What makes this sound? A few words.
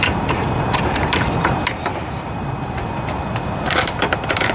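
ignition coil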